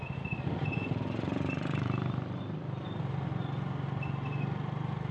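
Engine of a slow-moving small vehicle, heard from inside its cabin, running steadily with an even low pulsing hum. A few faint short high chirps sound over it near the start and again about four seconds in.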